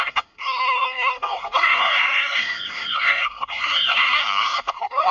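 A girl wailing and sobbing in a string of long, high cries that slide up and down in pitch, with short breaks for breath.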